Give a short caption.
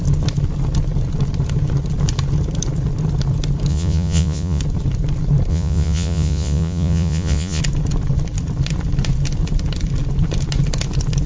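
Open fire burning and crackling, with frequent irregular sharp pops over a steady low rumble.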